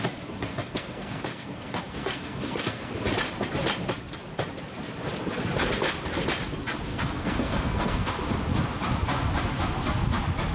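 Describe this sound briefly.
A train running past, its wheels clattering rapidly over the rail joints with a continuous rumble underneath.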